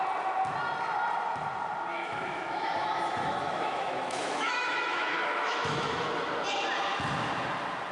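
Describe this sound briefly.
Children shouting and cheering in a gym hall, with a few thuds of a basketball bouncing and hitting the backboard.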